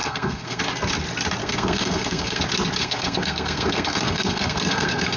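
Vintage straight-stitch treadle sewing machine stitching free-motion embroidery: a run of rapid needle clicks that starts sparse and picks up speed and loudness about a second in.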